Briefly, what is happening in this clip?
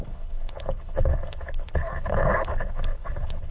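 Water splashing and sloshing around a camera held just under the sea surface, with bumps and knocks against the housing.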